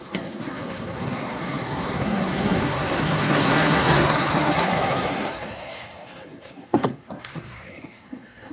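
A passing motor vehicle whose noise swells to a peak about four seconds in and fades away, followed by a sharp click about seven seconds in.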